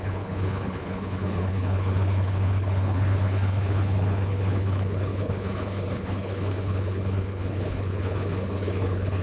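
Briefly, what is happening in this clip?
Twin Yamaha 200 outboard motors running at cruising speed as a steady low drone, under the rush of water and spray from the hull and wake in rough chop.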